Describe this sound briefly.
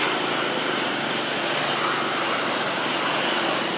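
Steady outdoor background noise, an even hiss with no distinct event.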